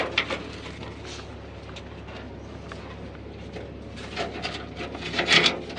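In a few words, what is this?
chain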